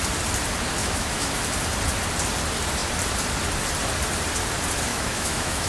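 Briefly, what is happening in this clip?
Steady rain: a dense, even hiss of falling drops with a low rumble underneath.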